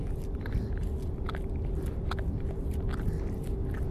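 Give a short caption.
A dog gnawing and nibbling at its own paw.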